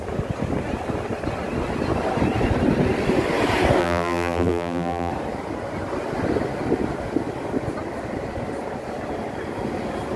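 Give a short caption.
Southern Class 377 electric multiple unit running into the station platform.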